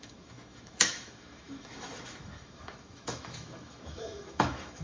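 Plastic side-release buckles on a fabric trunk organizer being snapped together: a sharp click about a second in, then two more near the end.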